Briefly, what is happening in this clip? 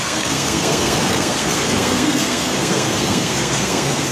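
Hailstorm.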